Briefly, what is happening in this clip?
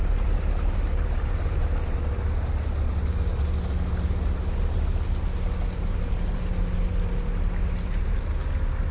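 A moored sightseeing water bus's engine idling with a steady low hum. Water splashes from a discharge outlet in its hull into the canal.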